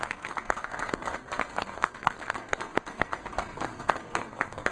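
Audience applauding, with individual hand claps standing out, stopping near the end.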